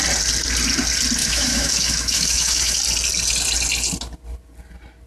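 Kitchen faucet running into a stainless steel sink as a frozen chicken wing is rinsed under the stream. The water stops suddenly a little over three and a half seconds in.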